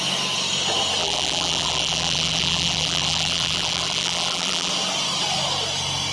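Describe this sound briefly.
5-axis CNC router's spindle running steadily as its small bit cuts a white foam block, over a steady low hum from the machine's drives, with a few sharp clicks.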